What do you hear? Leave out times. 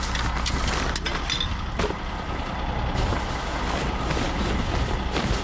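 Paper and plastic bags rustling and crinkling as gloved hands rummage through a wheelie bin, with short clicks and knocks of bottles and cans. Underneath runs the steady hum of an idling vehicle engine.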